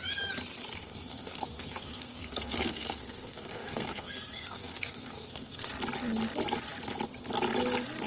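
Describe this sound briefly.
Tap water running steadily into a stainless steel kitchen sink as cleaned pinfish are rinsed and handled.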